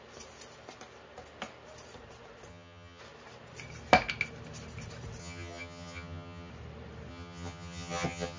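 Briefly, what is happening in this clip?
Wooden rolling pin knocking and rolling on a plastic chopping board as a dough ball is flattened for a paratha, with metal bangles clinking on the wrist.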